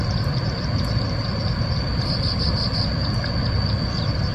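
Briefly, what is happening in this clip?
Insects calling: a steady high-pitched shrill.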